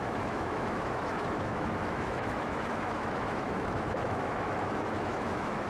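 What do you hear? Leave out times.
Steady rain mixed with the hiss of light traffic on wet roads, with scattered faint raindrop ticks.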